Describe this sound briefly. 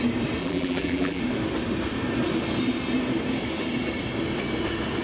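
Passenger coaches of a departing night train rolling past close by.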